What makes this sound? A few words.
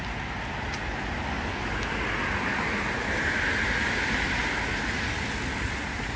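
traffic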